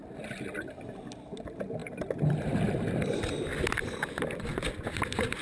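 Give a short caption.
Scuba diver breathing through a regulator underwater.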